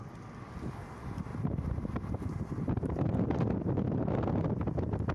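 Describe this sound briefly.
Wind rushing and buffeting on the microphone from a moving vehicle, over low road and engine rumble.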